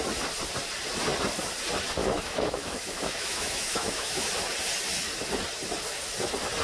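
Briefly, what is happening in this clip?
Hurricane-force wind and driving horizontal rain: a loud, continuous rushing noise that surges with each gust, with deep rumbles in the strongest gusts.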